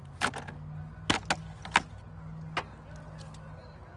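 Engine idling steadily with a low, even hum, with several sharp clicks and knocks over it in the first three seconds.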